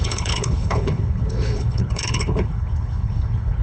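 Ratchet wrench clicking in two short bursts, near the start and about two seconds in, as a 9/16 socket tightens the grade 8 bolt on a mower blade, over a steady low rumble.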